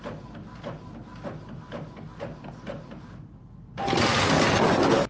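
Inkjet printer printing, its carriage and paper feed ticking evenly about three times a second. About four seconds in, a loud harsh noise lasting just over a second.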